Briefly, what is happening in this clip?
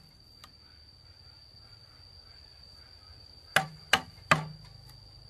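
Hammer striking a chisel to cut a hole in a bamboo pole.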